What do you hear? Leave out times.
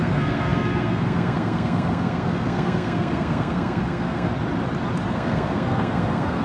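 A small engine running steadily, making a constant low hum.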